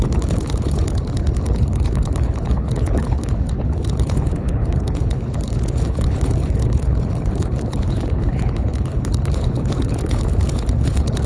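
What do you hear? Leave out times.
Outdoor city street noise while walking: a steady low rumble with many faint clicks and ticks throughout.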